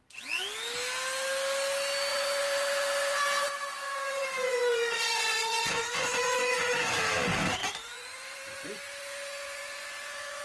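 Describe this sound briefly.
Handheld rotary tool with a cutting bit whining at high speed as it cuts a circular hole through a wooden plank ceiling.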